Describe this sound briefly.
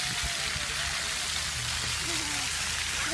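Steady hiss of splash-pad water jets spraying, with children's voices calling in the distance.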